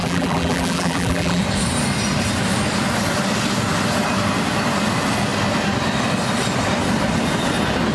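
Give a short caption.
Double-stack intermodal freight train's well cars rolling past: a steady rumble and clatter of steel wheels on rail, with a faint high wheel squeal now and then.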